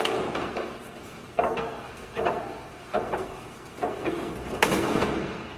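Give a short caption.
Steel door of a Marathon 4830 HD vertical cardboard baler being unlatched and swung open.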